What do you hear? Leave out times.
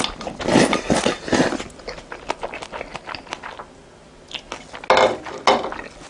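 Close-miked chewing of a mouthful of food, with many small wet clicks and crunches.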